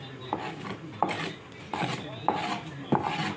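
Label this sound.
knife scraping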